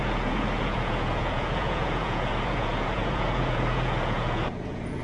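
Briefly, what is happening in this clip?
Vehicle engine running, first in a few short edited stretches.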